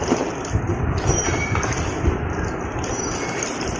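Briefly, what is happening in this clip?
Slate pencils clattering and clicking against one another as hands stir and sift through a box heaped with them, a continuous run of many small clicks and scrapes.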